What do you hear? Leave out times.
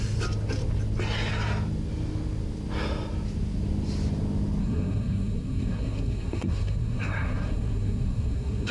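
Scattered metal clinks and knocks from the stock exhaust of a 2016 Mustang GT as the catback pipes are worked and pulled at the joint with the stock catalytic converters.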